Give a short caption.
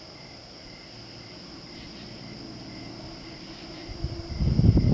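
Steady, high-pitched chirring of crickets and other night insects.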